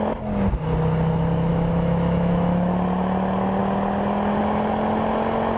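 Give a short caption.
Ford Focus RS Mk2's turbocharged 2.5-litre five-cylinder engine, with a Mountune 420 bhp conversion and full Milltek exhaust, running hard at high revs, heard from inside the cabin.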